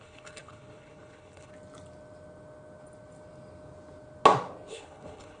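Liquid poured from a small metal ladle into a cup of instant miso soup, faint trickling and dripping. About four seconds in comes a single sharp clack of tableware, the loudest sound, with a softer tap just after, over a faint steady hum.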